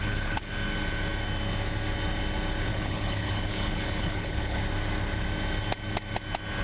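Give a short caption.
Helicopter engine and rotor running steadily from inside the cabin, with a whine held on a few steady high tones. Over it a scoped rifle is fired out of the door: single shots scattered through.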